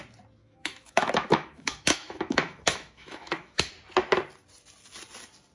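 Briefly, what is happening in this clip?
Kitchen utensils being cleared off a counter.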